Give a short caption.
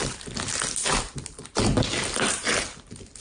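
Foam-bead slime being stretched, folded and squeezed by hand, crackling with many quick clicks and pops. It stops for short pauses a few times.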